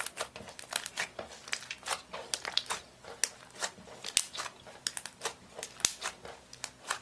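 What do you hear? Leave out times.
Pink eyeshadow-tinted clear slime being kneaded and squeezed by hand, giving an irregular run of sharp, wet clicks and pops as trapped air bursts.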